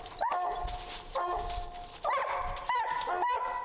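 Coonhounds baying at the foot of a tree: long drawn-out bawls, then shorter calls coming quicker and overlapping near the end. This is the tree bark that signals a raccoon treed.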